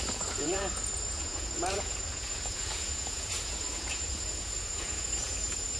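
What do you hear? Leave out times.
Forest ambience: a steady, high-pitched insect drone holds throughout over a low rumble.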